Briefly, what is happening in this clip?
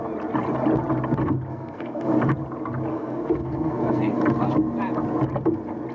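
Outboard engine of an OSY-400 racing boat running at low speed, a steady hum of several tones that swells and fades a little, with scattered clicks and knocks.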